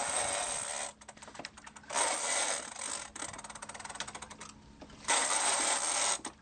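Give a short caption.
Big-game fishing reel's drag screaming as a hooked bluefin tuna runs and strips line: a long high buzz.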